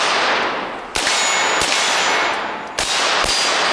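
AR-style rifle, the MGS Firearms Citizen, fired quickly at close targets: a shot right at the start, then two quick pairs of shots. Each shot trails off in a long echo, with faint ringing tones over some of the tails.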